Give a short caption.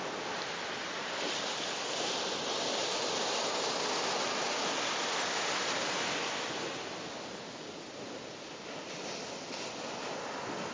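Ocean surf.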